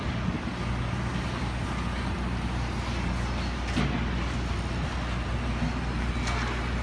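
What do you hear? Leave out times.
Steady low hum and road noise of a moving motor vehicle.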